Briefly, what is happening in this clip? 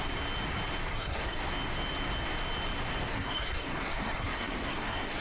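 Running sound of a JR 521 series electric train with Toshiba IGBT VVVF traction equipment, under way on the line: steady wheel-and-rail rumble with an unchanging high whine above it.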